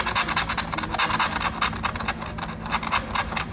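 A plastic scratcher tool scraping the coating off a paper lottery scratch-off ticket in quick back-and-forth strokes, several a second, thinning out near the end.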